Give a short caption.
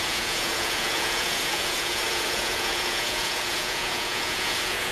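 Steady noise of heavy rain and wet-road tyre spray heard from inside a moving vehicle, with a faint steady hum of the vehicle running underneath.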